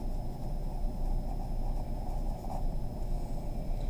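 Pencil writing on a paper workbook page, over a steady low hum.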